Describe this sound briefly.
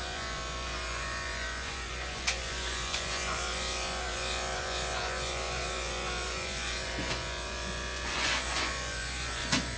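Electric dog-grooming clipper running with a steady buzz, with a few short clicks and knocks over it.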